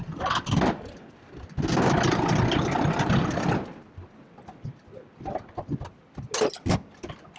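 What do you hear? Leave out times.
Hand chisel scraping and paring wood out of a lock mortise in the edge of a wooden door, in a series of separate strokes of varying length.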